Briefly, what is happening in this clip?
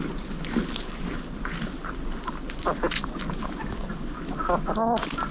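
Free-range chickens foraging: soft hen calls.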